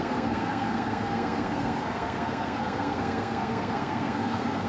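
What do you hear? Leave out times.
Steady hum of a running electric motor with a constant whine, starting after a brief moment of silence.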